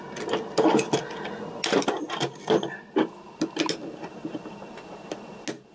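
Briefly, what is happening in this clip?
Irregular clicks and taps of pliers and small plastic gears being handled and pressed onto the shafts of a toy's motor gearbox.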